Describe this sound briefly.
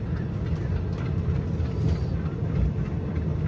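Passenger train running along the track, heard from its open door or window: a steady low rumble of wheels and coach with rushing air, and faint scattered clicks.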